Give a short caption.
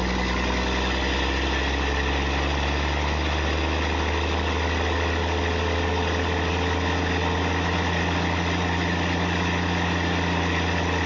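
Truck engine running steadily while towing a loaded equipment trailer.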